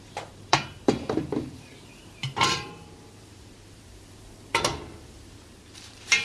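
Kitchen clatter: a string of irregular knocks and clinks of pots, pans and utensils being handled, three of them ringing briefly like metal.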